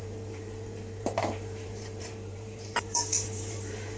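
A few light clinks and knocks of steel kitchenware against a stainless-steel plate as gram flour is tipped out, the loudest a quick pair with a short ring about three seconds in, over a steady low hum.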